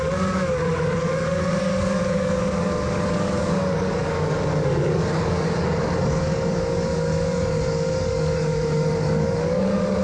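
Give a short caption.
Six-inch FPV quadcopter's 2306 2700KV brushless motors and propellers whining, the pitch wavering up and down with throttle, heard from the drone's onboard camera.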